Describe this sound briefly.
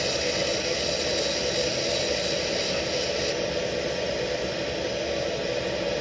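Dental lab handpiece running steadily with a bur grinding a metal implant bar. The high grinding hiss swells and eases several times as the bur is pressed on and lifted off the metal.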